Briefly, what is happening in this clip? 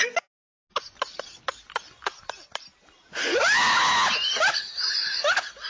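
Clicks and rustling.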